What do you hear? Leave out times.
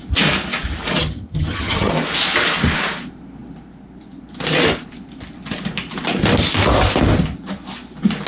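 A cardboard box being opened by hand: irregular scrapes, knocks and tearing of cardboard and packing tape, with a few dull thumps.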